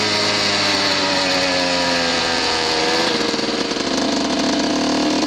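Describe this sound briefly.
1990 Honda CR125's single-cylinder two-stroke engine being ridden hard, its pitch climbing and dropping with throttle and gear changes.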